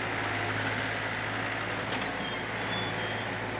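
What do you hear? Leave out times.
Diesel engine of a PC20 mini excavator running steadily, a constant low hum that holds level without a break.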